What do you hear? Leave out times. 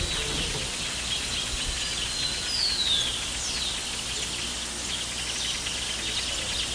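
Rural outdoor ambience: birds giving short falling chirps over a steady high insect buzz.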